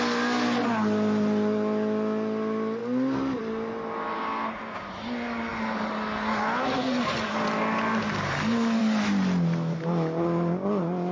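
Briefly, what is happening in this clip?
Rally cars, among them Renault Clios and a Peugeot 205, driven hard one after another, their four-cylinder engines revving high with the note dropping sharply at each gear change or lift-off.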